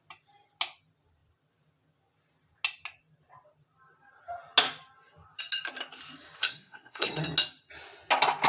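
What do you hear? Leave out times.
Metal spoon clinking and tapping against a metal cooking pot as ground spice is shaken in. A few single clicks come first.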